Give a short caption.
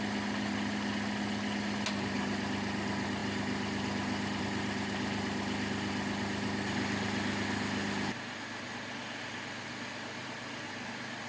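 Small excavator's engine idling steadily with a low hum.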